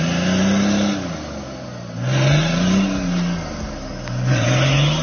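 Nissan Patrol's engine revving three times as it pushes through deep mud with its rear diff locker engaged. Each rev rises in pitch, holds and drops away, with a rush of spinning tyres throwing mud.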